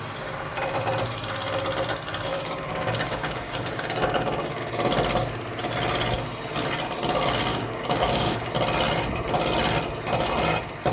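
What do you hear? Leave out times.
A hand chisel cutting a spinning wooden blank on a wood lathe, a rasping scrape of steel on wood.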